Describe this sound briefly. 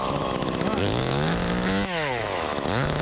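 Chainsaw engine revving up and down over and over in quick rises and falls.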